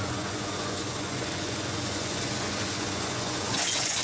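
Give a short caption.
Industrial lockstitch sewing machine stitching in about nine short bursts.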